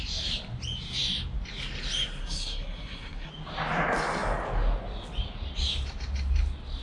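Songbirds chirping and twittering, many short high calls overlapping, with a brief soft rush of noise about three and a half seconds in.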